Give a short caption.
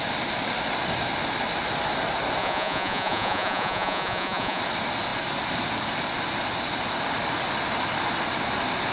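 Steady, even rushing noise with no clear engine note.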